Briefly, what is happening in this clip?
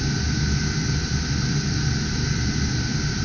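Cooling fans of a GPU mining rig running with a steady whoosh and a thin, steady whine.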